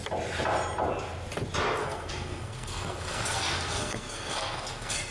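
Steel mold panels being handled: a string of irregular knocks and clatters, a few of them sharp, with some metallic ringing.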